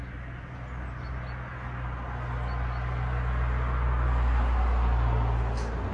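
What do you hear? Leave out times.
Low rumble of a passing vehicle outside, swelling slowly to a peak and fading away.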